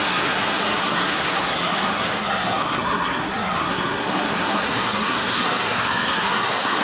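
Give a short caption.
Distant HMX-1 helicopter flying over: a steady rumble that grows slowly louder.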